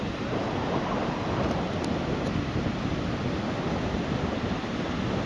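Steady rush of ocean surf and wind on the beach, an even noise with no distinct events.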